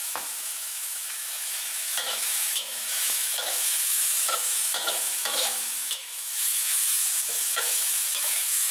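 Prawns, seafood and tofu sizzling in a hot wok over a gas burner, with a metal spatula scraping and clacking against the wok at irregular intervals as the food is stir-fried.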